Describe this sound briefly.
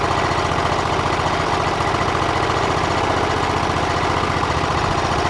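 The portable bandsaw mill's gasoline engine idling steadily while no cut is being made.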